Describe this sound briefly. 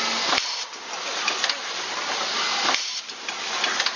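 Copper pipe automatic assembly machine running.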